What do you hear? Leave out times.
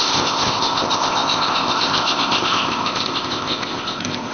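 Heljan OO-gauge model of the electric locomotive Sarah Siddons, with a sound decoder, running with its coaches: a steady running sound with rapid clicking, fading as the train draws away.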